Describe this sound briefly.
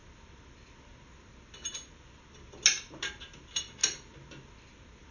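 Sharp, irregular metal clinks and knocks from an arbor press and the steel and bronze parts being handled while bronze bushings are pressed into a cast-iron Wheel Horse differential carrier.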